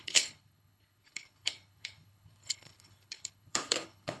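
A string of short sharp clicks and light taps from handling a small plastic eyeshadow palette: its lid being closed and the palette set aside. The loudest click comes right at the start.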